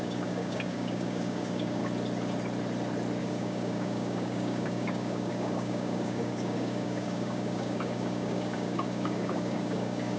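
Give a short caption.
Aquarium water circulation running steadily: a constant trickle of water over a low steady hum, with faint scattered ticks.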